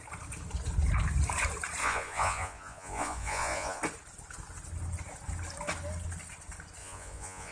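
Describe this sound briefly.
Shallow water trickling and splashing as hands move a plastic mesh basket of catfish fry about in a few centimetres of pond water.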